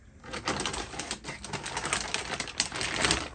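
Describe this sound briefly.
Plastic parts bags crinkling and rustling as they are handled and cut open with scissors, coming in several long bursts.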